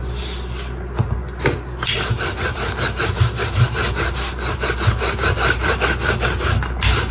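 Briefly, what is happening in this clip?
Wooden rolling pin rolling out puff pastry dough on a floured countertop: a steady rubbing, with about a dozen sharp knocks scattered through it.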